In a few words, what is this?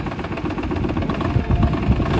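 ATV engine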